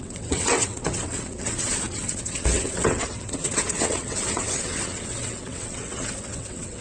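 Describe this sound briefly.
Clear plastic wrapping crinkling and rustling as it is pulled off a cardboard keyboard box by hand, with irregular crackles and sharper snaps throughout.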